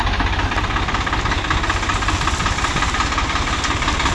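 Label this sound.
tractor engine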